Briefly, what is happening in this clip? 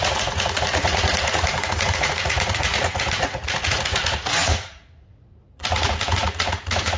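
Fast typing on a 1936 Dankers portable typewriter: a dense clatter of keys and type bars striking the platen. It pauses briefly a few times.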